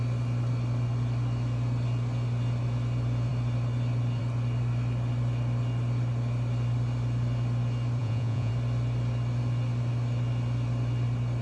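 Steady low machinery hum with a light hiss, unchanging throughout, and one faint tick near the end.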